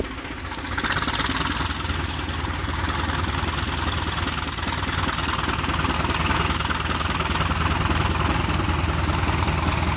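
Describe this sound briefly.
English Electric Class 20 diesel locomotive working hard as it hauls a passenger train.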